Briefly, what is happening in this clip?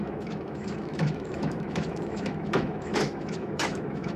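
Iron bars prying at the lid of a wooden crate.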